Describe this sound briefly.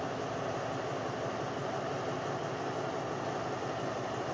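Diesel-electric locomotive of a Thai passenger train idling at a standstill: a steady, even engine hum with no change in pitch or level.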